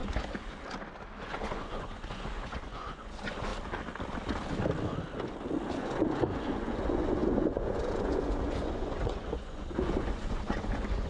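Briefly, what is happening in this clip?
Mountain bike riding down a dirt singletrack, heard from a camera on the bike or rider: tyres rolling over dirt and roots, with the bike knocking and rattling over bumps, and a constant low rumble of wind on the microphone.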